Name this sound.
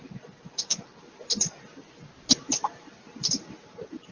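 computer mouse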